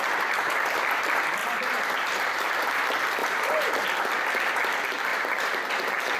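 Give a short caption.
Audience applauding steadily after a solo viola performance, with a few voices heard among the clapping.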